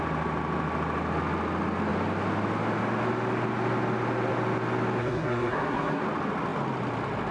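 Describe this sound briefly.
Fendt 626 LSA tractor's diesel engine heard at its exhaust stack, idling steadily.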